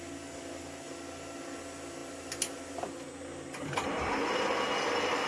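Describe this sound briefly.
Metal lathe running with a steady hum and a faint, regular pulsing.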